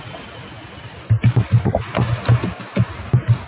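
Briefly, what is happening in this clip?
Computer keyboard typing.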